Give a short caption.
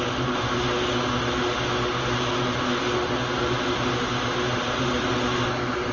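Hot air rework station blowing a steady rush of air with a low hum underneath, heating a memory chip on a graphics card to melt its solder for removal.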